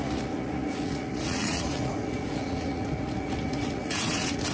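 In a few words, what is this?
tape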